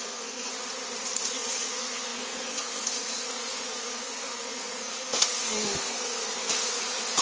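Honeybee swarm buzzing in a dense, steady hum around a straw skep held up to the cluster on the branch. A few sharp knocks sound in the second half.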